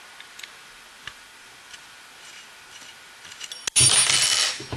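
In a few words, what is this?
hex key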